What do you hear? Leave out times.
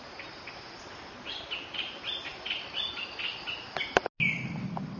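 Forest birds calling in two bouts of rapid repeated chirps.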